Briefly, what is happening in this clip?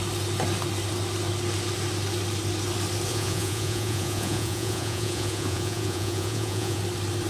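Bitter melon and egg sizzling in a nonstick frying pan, with occasional scrapes and taps of a spatula stirring.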